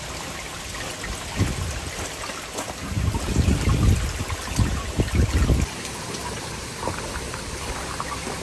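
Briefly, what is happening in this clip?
Water trickling and splashing into a small pool.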